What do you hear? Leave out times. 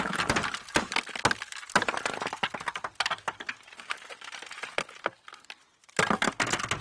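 Hammer and chisel breaking old concrete flashing off the edge of corrugated roof panels.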